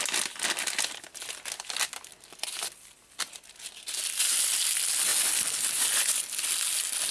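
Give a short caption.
Crinkling of a plastic blind bag being handled and opened, in irregular bursts.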